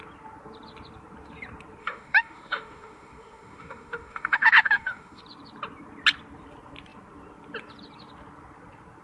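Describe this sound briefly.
Rose-ringed parakeets feeding, giving scattered short calls mixed with clicks.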